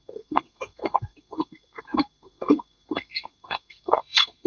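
Close-miked mouth sounds of eating papaya salad and raw vegetables: wet chewing and lip-smacking in quick, irregular clicks, with one sharper, louder click about four and a half seconds in.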